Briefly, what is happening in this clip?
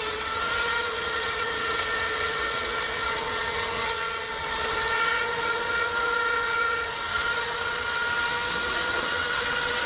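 Small pen-style rotary tool running at a steady high whine while its small bit grinds and polishes the metal chimney and case of an old petrol lighter, with a grinding hiss over the whine.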